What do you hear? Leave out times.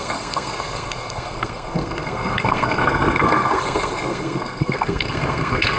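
Scuba regulator breathing heard underwater.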